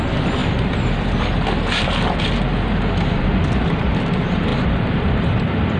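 Steady rushing wind buffeting the microphone, with a few faint clicks about two seconds in.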